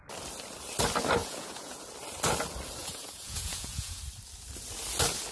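Sheaves of harvested rice being beaten to thresh out the grain: three loud thwacks spaced a second and a half to three seconds apart, with a couple of lighter knocks after the first.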